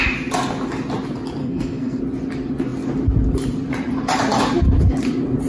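A plastic cooking-oil bottle and measuring cups handled on a table: a sharp click right at the start, a few light knocks and a brief rustle, over a steady low hum.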